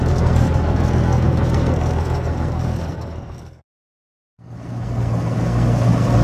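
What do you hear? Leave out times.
Arbos 125 combine harvester's Perkins six-cylinder diesel running steadily.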